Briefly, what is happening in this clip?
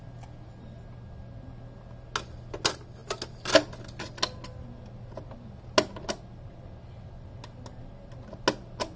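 Sharp mechanical clicks and clunks, irregular and repeated, from the Sony CFD-S01 boombox's cassette deck as its transport keys are pressed.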